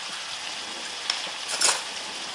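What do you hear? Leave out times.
Food sizzling steadily in a hot frying pan, with a few sharp clicks scattered through it.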